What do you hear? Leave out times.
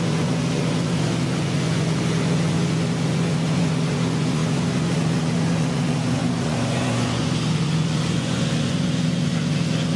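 Single-engine light aircraft's piston engine and propeller running at take-off power, heard inside the cabin as a loud, steady drone through the take-off roll on the beach and the climb-out.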